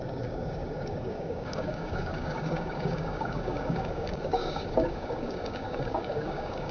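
Muffled underwater noise heard through a GoPro's waterproof housing: a steady low rumble of water. A brighter hiss joins from about a second in and drops away shortly before the end.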